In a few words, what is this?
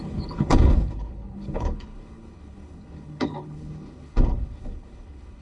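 car interior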